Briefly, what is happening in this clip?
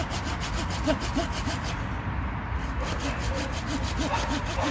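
Hand saw cutting a V-notch into a wooden pole in quick, steady back-and-forth strokes.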